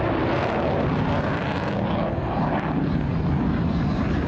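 Loud, steady engine noise of a jet aircraft flying a display overhead.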